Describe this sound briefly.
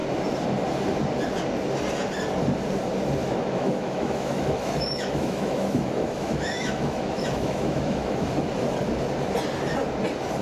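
Passenger train coach running at speed, heard from inside: a steady rumble of wheels on rails, with short high squeaks now and then.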